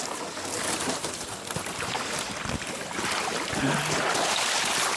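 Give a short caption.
Small boat being hauled through reeds and marsh water skinned with thin ice: sloshing and brushing of the hull and the wader's steps.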